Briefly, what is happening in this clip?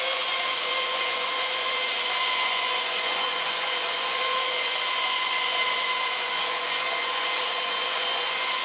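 Ryobi corded belt sander running steadily with a high whine as it sands the weathered edge of a wood shutter.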